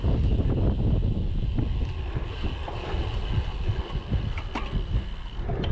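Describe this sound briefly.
Steady wind rush on the microphone of a cyclocross bike ridden at speed, with frequent clicks and rattles from the bike as it runs over rough ground.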